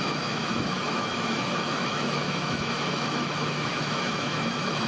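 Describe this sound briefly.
High-shear batch mixer (emulsifier) running continuously, a steady motor-and-rotor whine with several steady high tones over a even rushing noise, not changing as the batch churns.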